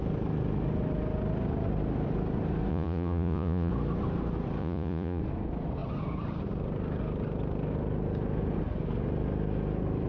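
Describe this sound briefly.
Go-kart heard from on board, its engine running hard at racing speed with heavy rumble on the camera mic. Short tyre squeals come a few times as it takes corners.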